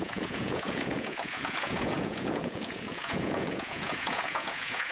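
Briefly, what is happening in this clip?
A long wooden stick dragged along a wooden picket fence from a moving bicycle, clattering over the pickets in a fast, continuous clickety-clack.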